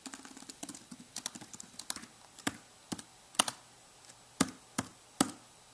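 Typing on a computer keyboard: a quick run of light keystrokes, then slower, louder single key presses about half a second apart near the end.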